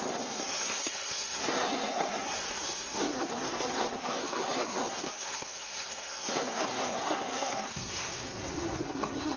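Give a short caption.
Skis sliding and scraping over packed snow.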